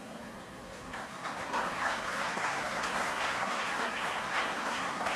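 Audience applauding, starting about a second in as many hands clap at once.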